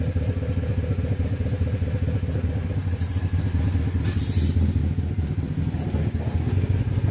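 Engine of a small vehicle running steadily at low speed while moving, a continuous low rumble, with a short rush of noise about four seconds in.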